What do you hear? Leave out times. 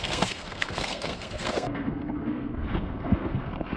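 Footsteps and rustling of clothing and kit from a player on the move, a dense run of irregular steps and knocks.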